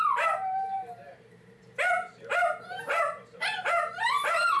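Shih Tzu howling loudly: one long howl that slides down in pitch, then after a short pause a run of quick yips that climb back up into another howl near the end.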